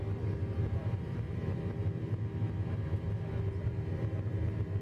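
Steady drone of a passenger plane's engines heard from inside the cabin: a low hum with several steady tones above it.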